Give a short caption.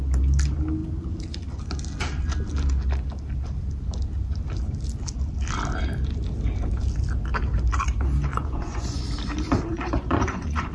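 A person chewing a bite of salmon hand roll (rice, salmon and nori seaweed), faint, with many small crunches and mouth clicks throughout.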